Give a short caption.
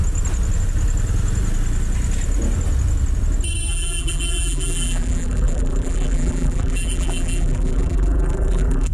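Road traffic in a jam.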